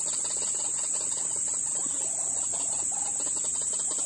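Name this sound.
waterhen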